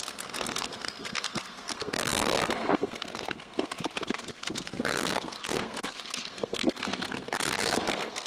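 Roofing work on an asphalt-shingle roof: a rapid, irregular scatter of sharp clicks and knocks from shingles being handled and fastened, with short rustling swells now and then.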